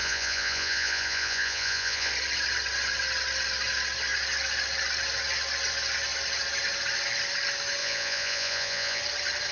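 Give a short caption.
TM4 electric drive unit spinning on a test bench, its motor and gearbox giving a steady whine that creeps slowly up in pitch.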